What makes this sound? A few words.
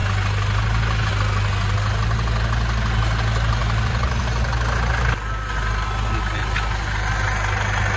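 truck engine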